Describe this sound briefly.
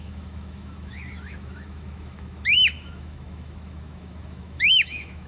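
Caged parrots squawking.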